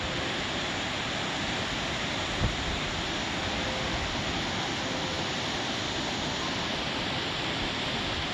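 Whitewater river rapids rushing steadily, a dense, even hiss of churning water. Near the end it changes abruptly to a slightly quieter, duller rush.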